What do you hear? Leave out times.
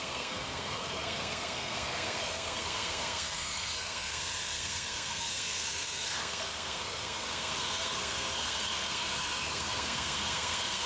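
Oxy-fuel cutting torch hissing steadily as it burns into a steel crane rail.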